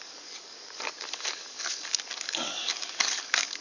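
Plastic zip-top bag crinkling and crackling as it is handled, a dense run of rustles and light clicks starting about a second in and stopping just before the end. A steady insect drone runs underneath.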